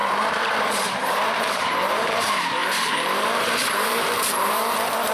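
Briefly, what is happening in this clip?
Small custom hot rod's engine revving hard, its pitch rising and falling over and over as the car drifts, with tyres squealing and skidding on tarmac.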